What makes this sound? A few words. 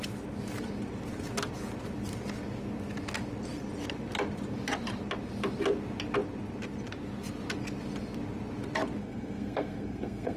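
cordless drill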